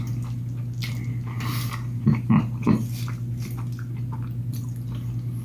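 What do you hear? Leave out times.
A person chewing a mouthful of cheeseburger, with faint soft mouth clicks over a steady low hum.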